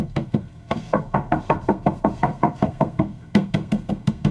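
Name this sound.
knocking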